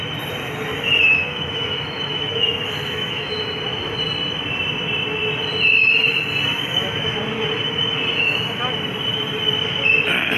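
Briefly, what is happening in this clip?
Passenger train coach rolling slowly through a station, its steel wheels squealing on the rails in a high, wavering tone over a steady running rumble, heard from the open coach doorway.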